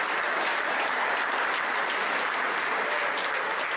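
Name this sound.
applause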